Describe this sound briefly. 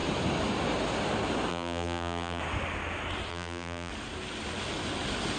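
Sea surf breaking and washing up a pebble beach.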